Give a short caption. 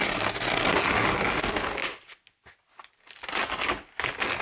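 Packing tape on a cardboard box being slit open along the seam with a small blade-like tool.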